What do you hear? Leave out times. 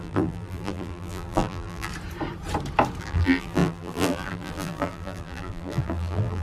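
Irregular clicks, taps and rustles of sheathed electrical cable being handled and worked into a metal outlet box, over a steady low hum.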